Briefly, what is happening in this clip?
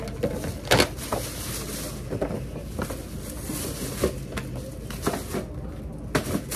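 Scattered rustles and light knocks of shopping items being handled and sorted, a few sharper clacks among them, over a faint steady low hum.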